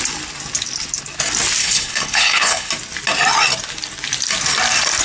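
Sliced onions sizzling as they are tipped into hot oil in a metal cooking pot, the hiss growing fuller about one and a half seconds in, with a few sharp knocks and scrapes as they are pushed off the plate.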